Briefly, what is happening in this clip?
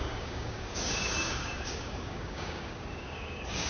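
R62-series subway train giving off several short bursts of air hissing over a low rumble.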